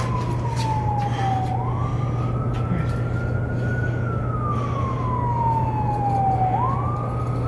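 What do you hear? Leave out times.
Emergency-vehicle siren wailing: the pitch rises quickly, holds.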